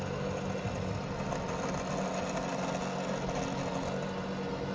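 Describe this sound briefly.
A motor-driven winch runs steadily, dragging a steel excavator thumb up the trailer deck on a chain.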